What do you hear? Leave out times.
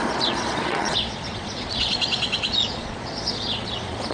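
Birds calling.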